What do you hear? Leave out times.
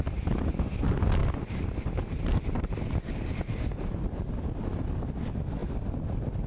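Strong wind buffeting the camera microphone.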